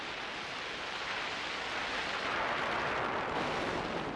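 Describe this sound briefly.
Loud wind buffeting the camera microphone as a tandem paraglider flies fast, banked manoeuvres.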